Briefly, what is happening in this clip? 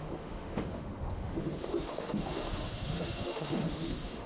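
Wind buffeting the microphone and water washing around a small boat at sea.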